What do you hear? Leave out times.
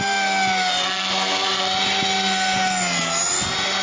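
Align T-Rex 150 electric micro RC helicopter flying 3D manoeuvres: a high motor-and-rotor whine whose pitch repeatedly sags and recovers as the loops and rolls load the rotor.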